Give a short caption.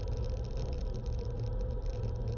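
Steady rumble of a moving vehicle heard from on board: unbroken road and wind noise with a faint steady tone above it.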